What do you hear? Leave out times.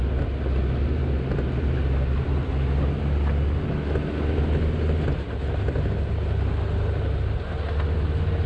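Toyota Hilux Surf's engine running at low revs as the 4x4 crawls over a rocky track, with scattered knocks and clicks from stones under the tyres.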